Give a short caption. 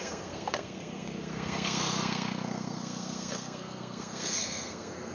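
Steady outdoor roadside noise with a motor vehicle passing.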